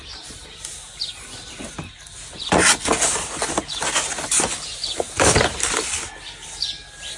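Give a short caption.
Plastic toys and packaging being handled.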